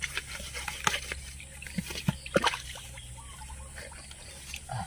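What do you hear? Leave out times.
Hands groping and splashing in shallow muddy ditch water while feeling for fish, with irregular sloshes and splashes, a few of them louder.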